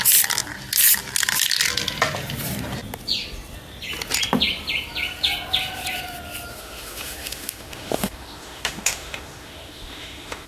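Aerosol spray paint hissing from a can in a rapid run of short bursts. After a pause come a few sharp clicks and knocks of metal and plastic fan-motor parts being handled.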